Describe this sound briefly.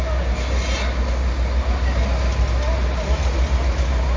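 Fire-scene street noise: heavy emergency vehicles running with a steady deep rumble and background voices.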